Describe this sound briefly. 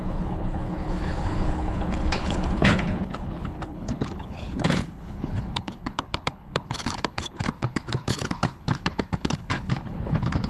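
Mallet knocking loose the swing-bolt wing-nut clamps on a stainless steel tanker's manhole lids.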